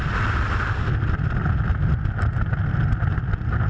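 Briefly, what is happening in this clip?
Freefall airstream rushing over the camera's microphone, a loud, steady wind noise that never lets up.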